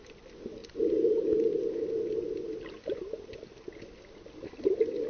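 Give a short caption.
A scuba diver's exhaled bubbles streaming from the regulator, recorded underwater.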